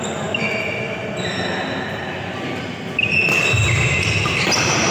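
Badminton shoes squeaking briefly on the court mat several times. About three seconds in, sharp racket hits on the shuttlecock start a rally, and the court sounds grow louder.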